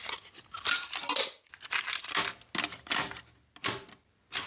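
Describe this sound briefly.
A quick, irregular run of sharp clacks and knocks.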